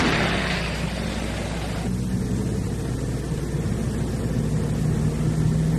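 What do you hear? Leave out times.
A car driving on the road, heard from inside the cabin.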